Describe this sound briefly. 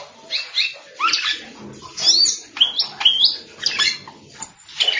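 Asian glossy starling singing a long, rapid run of varied chirps, whistles and short trills, some phrases fast series of repeated whistled notes, with brief pauses between phrases.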